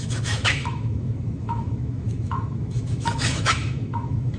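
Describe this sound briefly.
Kitchen knife slicing cherry tomatoes on a plastic cutting board.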